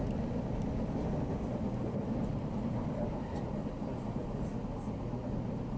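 Steady rumble of a Z 5600 double-deck electric multiple unit running at speed, heard from inside the passenger car, with a few faint clicks.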